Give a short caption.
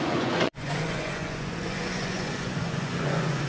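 Night-market street ambience: a steady wash of background noise with a low hum.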